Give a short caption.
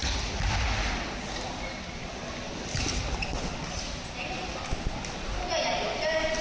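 Background chatter in a large sports hall, with a few dull thumps.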